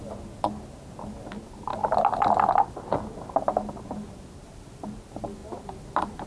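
Backgammon play: a brief dense rattle of dice shaken in a cup about one and a half seconds in, and scattered sharp clicks of checkers being set down on the board, with a few more clicks near the end.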